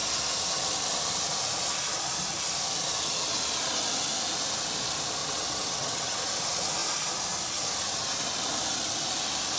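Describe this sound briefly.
Jet of water from a pistol-grip garden hose nozzle hissing steadily as it hits a rug.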